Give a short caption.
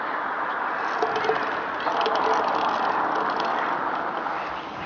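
A vehicle driving past on the street.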